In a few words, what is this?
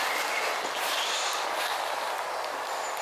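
footsteps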